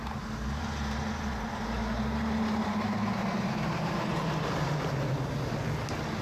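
A motor vehicle's engine running with a steady low hum that gets louder about two and a half seconds in and drops slightly in pitch past the middle.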